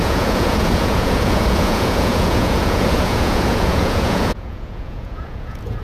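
Mekong waterfall rapids: a steady rush of white water that cuts off suddenly about four and a half seconds in, leaving quieter surroundings with a few faint clicks near the end.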